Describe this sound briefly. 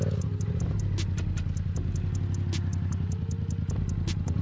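Yamaha FZ-07's 689 cc parallel-twin engine running at low, steady revs as the bike rolls along slowly, with a rapid, light ticking over the engine note.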